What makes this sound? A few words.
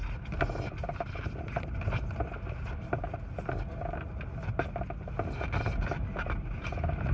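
wind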